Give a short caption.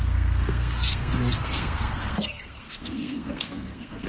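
Leafy branches rustling and swishing as they are cut and pulled about.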